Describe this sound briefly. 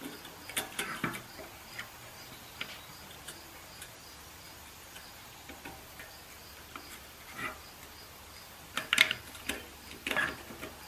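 Irregular clicks and light knocks of hand tools and small metal parts being handled during work on a 47RE transmission valve body.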